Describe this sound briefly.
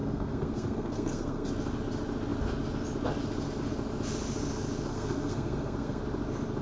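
Mercedes-Benz Citaro city bus idling at a stop with a steady low engine rumble.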